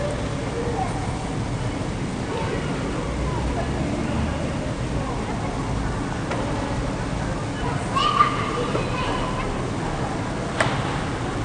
Ascolto il tuo cuore, città, I listen to your heart, city. Several chapters **SCROLL DOWN FOR ALL RECORDINGS** - Friday afternoon with barkling dog in the time of COVID19 Soundscape
"Friday afternoon with barkling dog in the time of COVID19" Soundscape
Chapter LV of Ascolto il tuo cuore, città. I listen to your heart, city
Friday April 24th 2020. Fixed position on an internal terrace at San Salvario district Turin, forty five days after emergency disposition due to the epidemic of COVID19.
Start at 5:03 p.m. end at 5:35 p.m. duration of recording 31’59”
Piemonte, Italia